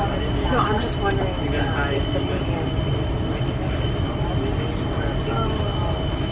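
Boeing 747 cabin ambience at the gate: a steady low rumble of the cabin air conditioning, with faint voices of passengers and crew and a thin steady high whine that stops near the end. Right at the end a woman begins a safety announcement in Thai.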